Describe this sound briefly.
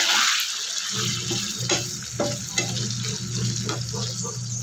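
Corned beef and garlic frying in oil in a nonstick pan: a steady sizzle that slowly dies down, with scattered taps and scrapes of a plastic spatula. A low hum comes and goes in four stretches.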